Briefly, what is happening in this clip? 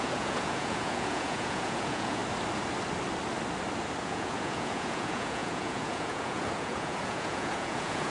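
Small sea waves washing in over a rocky shore, a steady rush of surf.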